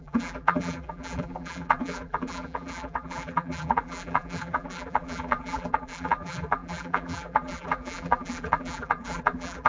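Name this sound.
ratchet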